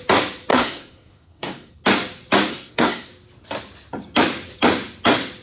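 Rubber mallet striking a 26-gauge galvanized steel sheet, bending a flange up over the edge of a clamped wooden board with light blows a little at a time so as not to dent it. About two blows a second, each ringing briefly in the metal, with a short pause about one and a half seconds in.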